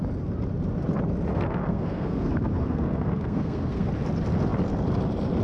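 Wind buffeting a GoPro's microphone over the steady low rumble of a luge cart rolling down the track.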